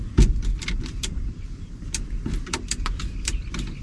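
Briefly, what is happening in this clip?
Screwdriver and small metal parts clicking and tapping on a 1983 Chevy C10's opened steering column as the turn signal lever is fitted and screwed back in.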